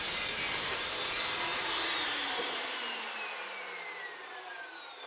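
Evolution 15-inch metal-cutting chop saw running at full speed through square steel tubing with a high whine. About two seconds in the trigger is released and the motor and blade wind down, the whine falling steadily in pitch as it fades.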